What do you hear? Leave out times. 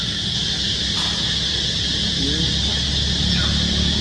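Steady high-pitched insect chorus droning without a break, over a low steady hum.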